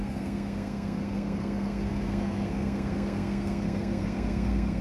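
Steady machine hum: a constant low drone with a low rumble and hiss under it, unchanging throughout.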